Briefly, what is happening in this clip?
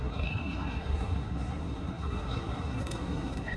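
Trams running on the rails.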